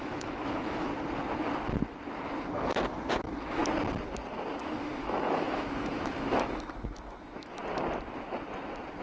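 Wind noise on a bicycle-mounted camera's microphone and tyre hiss on a wet road, with the steady hum of a car engine following close behind. A few brief knocks from the bike jolting over the rough road surface come around the middle.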